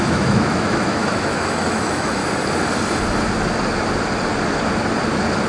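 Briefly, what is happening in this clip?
Heavy rain pouring down in a night-time downpour, a steady, even hiss of rain.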